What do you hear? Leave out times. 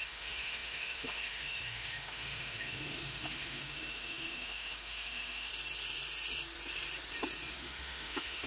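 A small electric motor runs steadily with a high whine, with scattered clicks.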